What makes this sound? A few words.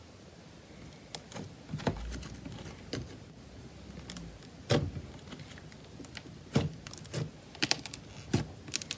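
slime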